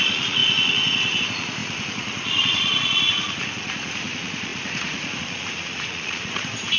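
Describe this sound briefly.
Street ambience: a steady wash of road traffic with background voices, and now and then a short, high-pitched beep.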